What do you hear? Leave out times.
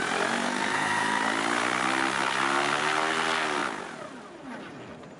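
Discus 2c FES glider's nose-mounted electric sustainer motor and propeller running.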